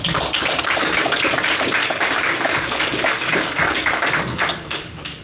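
Audience applauding: dense, irregular clapping that thins out near the end and cuts off suddenly.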